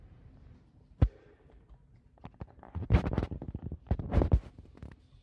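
Hands picking up and handling a sneaker with a rubber sole: a sharp knock about half a second in, then bursts of scraping and rubbing as the shoe is lifted and turned.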